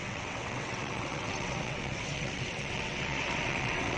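Heavy rain hissing steadily, with a bus's diesel engine running low underneath as the coach pulls slowly out.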